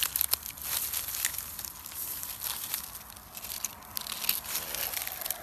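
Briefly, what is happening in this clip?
Dry leaf litter and twigs crackling and rustling close to the microphone as a hand reaches into the forest floor and picks a morel mushroom.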